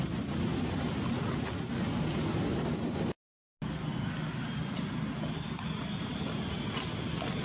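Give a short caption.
Steady low outdoor rumble like distant road traffic.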